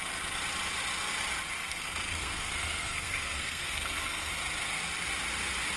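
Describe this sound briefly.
Rental go-kart engine running as the kart laps an indoor track, its pitch and loudness rising and falling with the throttle through the corners. A few sharp knocks cut through it along the way.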